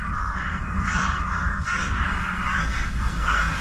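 Birds cawing repeatedly, a harsh crow-like chorus, over a low steady rumble.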